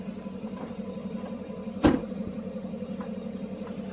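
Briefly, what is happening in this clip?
A car engine running steadily as the car pulls away.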